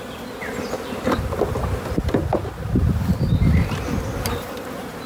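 Honeybees buzzing around an open hive, with a few sharp clicks and knocks and then a low rumbling of handling in the middle as the plastic hive-top feeder and the cover board are set on the hive.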